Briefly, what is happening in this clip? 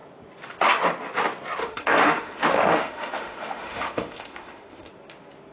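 Paper envelope being handled and opened.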